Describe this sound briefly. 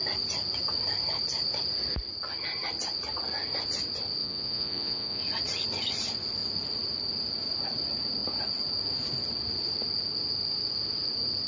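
Crickets chirring in a continuous, steady high trill.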